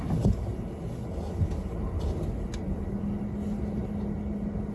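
Low steady rumble of a car heard from inside its cabin as it waits in a queue. A sharp knock comes about half a second in, and a steady low hum sets in around three seconds.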